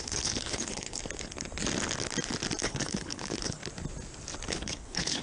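Thin plastic bag crinkling and rustling in irregular bursts as it is handled and pulled open, loudest about one and a half seconds in.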